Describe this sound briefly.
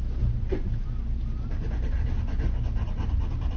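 Colored pencil scratching on paper in rapid, continuous strokes, pressed hard to shade darker values into a drawing.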